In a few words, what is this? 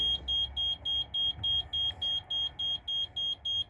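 boat engine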